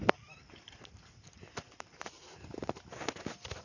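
Footsteps on a sandy dirt track behind a bullock cart, with scattered sharp knocks; the loudest is a single knock about a third of a second in.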